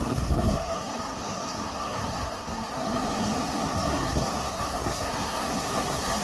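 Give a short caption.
Airbus A350-900's Rolls-Royce Trent XWB turbofan engines at taxi power: a steady jet whine and rumble that grows gradually louder as the airliner taxis closer.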